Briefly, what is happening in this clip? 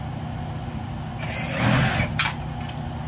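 Scrap metal being handled: scattered sharp clanks and knocks.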